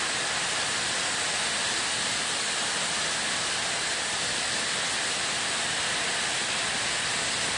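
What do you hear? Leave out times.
Peppercorn A1 Pacific steam locomotive 60163 Tornado standing with steam escaping in a steady, loud hiss.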